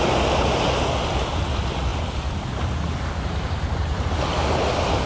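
Small waves breaking and washing up over sand and rocks at the water's edge, with wind rumbling on the microphone.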